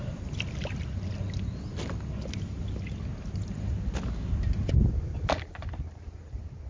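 Steady low outdoor rumble with a few light clicks. About four and a half seconds in comes a heavy thump, then a sharp knock of stone against stone as a large rock is lifted from a pebbly riverbank, and the rumble dies down.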